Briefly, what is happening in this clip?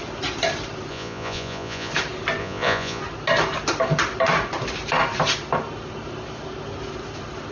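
Metal utensils clicking, knocking and scraping against a plate and baking pan as a cake is cut and a slice is served, over a faint steady hum.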